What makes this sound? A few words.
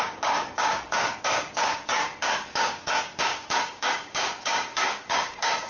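hammer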